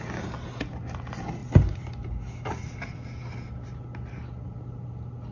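Cardboard pizza box being handled and opened, with light scraping and one sharp thump about one and a half seconds in, likely the lid knocking down, over a steady low hum.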